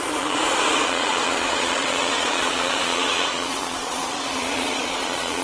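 Two handheld hair dryers running at once: a steady rush of blown air with an even motor hum underneath.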